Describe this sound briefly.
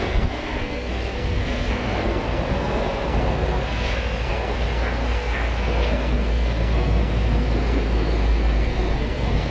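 High-pressure water jet from a car-wash lance spraying onto a motorcycle and the wet floor.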